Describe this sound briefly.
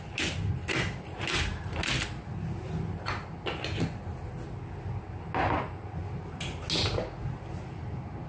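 Sharp clicks and cracks from a hand pepper grinder twisted over the chicken, grinding peppercorns.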